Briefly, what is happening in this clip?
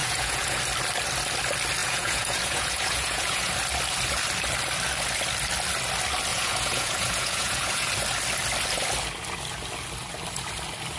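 Shallow rainwater runoff running and trickling through grass and weeds over muddy ground.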